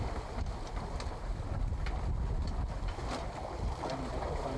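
Wind buffeting the microphone as a low, fluctuating rumble over choppy sea water, with a few light ticks.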